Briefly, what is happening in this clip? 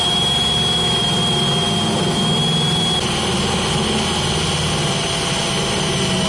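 Ryobi 18V cordless drill driving a Milwaukee hole saw through a boat's fiberglass deck.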